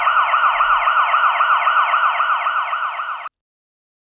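Emergency-vehicle siren in its fast yelp mode: a rapidly repeating rising sweep, several a second, loud and steady. It cuts off suddenly about three and a half seconds in.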